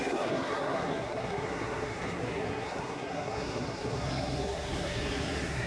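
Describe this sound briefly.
Jet airliner engines.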